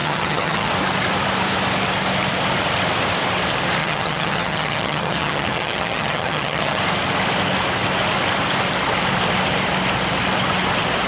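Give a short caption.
Weir water rushing and churning in a steady, even roar, with a faint steady low hum underneath.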